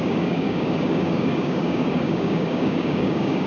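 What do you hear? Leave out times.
Steady jet airliner cabin noise in the climb after takeoff: a constant rush of engines and airflow heard from inside the cabin, with a faint steady high whine over it.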